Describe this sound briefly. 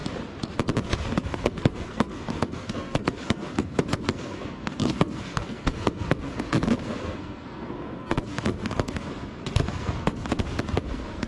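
Aerial firework shells bursting in a dense, continuous barrage.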